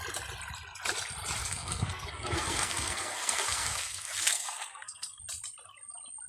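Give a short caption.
Muddy creek water sloshing and splashing around a man wading knee-deep and digging into soft mud with his hands, in irregular bursts separated by quieter gaps, with a few sharp clicks and slaps.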